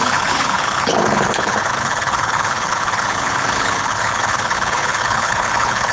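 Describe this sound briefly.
A sharp click.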